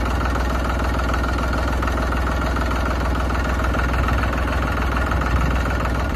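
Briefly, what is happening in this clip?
Tractor engine idling steadily, a continuous low rumble that does not change.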